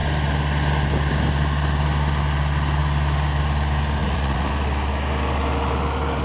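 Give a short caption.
Ursus C-355 tractor's four-cylinder diesel engine running steadily as it pulls a plough through the soil.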